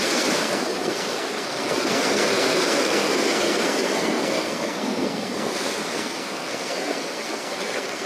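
Sea swell washing and breaking against the shore rocks, surging louder at the start and again about two seconds in.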